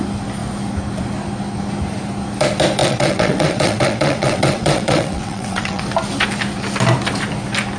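A spoon knocking and scraping inside a tin can of coconut cream as the cream is dug out into a blender. It comes as a quick run of sharp clicks, about six a second, for a couple of seconds midway, then a couple of lone knocks.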